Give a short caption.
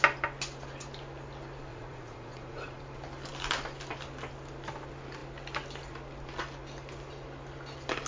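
Eating sounds at a shared table as food is picked up by hand: scattered clicks and light clatter.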